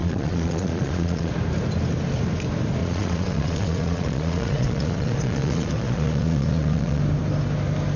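Engine and road noise of a moving passenger vehicle, heard from inside through its open side. The engine hum is steady and settles into a stronger, even drone about three seconds in.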